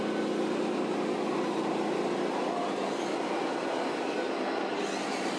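Radio-controlled Scania R 560 8x4 model dump truck driving loaded, a steady mechanical drone. A brighter hiss joins about four and a half seconds in.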